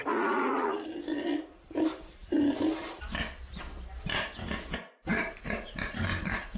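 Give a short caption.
Deer calls: short pitched calls.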